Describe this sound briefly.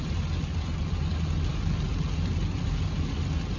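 Steady rumble inside a car's cabin while it drives on a rain-soaked freeway: tyre and road noise on the wet pavement, with rain on the windshield.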